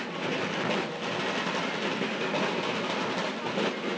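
Field drums of a colonial-style drum corps beating as the corps marches past, a dense clatter of drum strokes with no clear tune.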